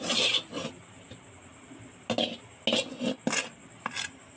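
Metal spoon scraping and knocking on a steel plate as cooked wheat-flour dough is pushed off onto it. A few short scrapes in the first second, then another run of scrapes and taps from about two and a half seconds in.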